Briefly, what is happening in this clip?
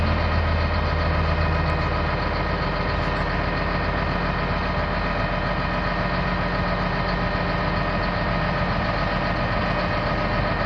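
1994 Mack CH613 dump truck's six-cylinder diesel engine idling steadily.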